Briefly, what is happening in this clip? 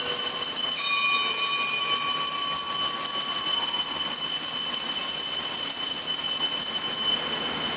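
Altar bells rung at the elevation of the chalice.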